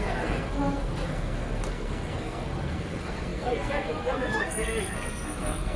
Sao Paulo, entrance market hall